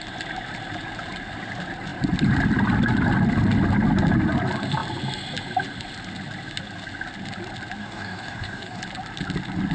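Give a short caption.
Scuba regulator breathing heard underwater.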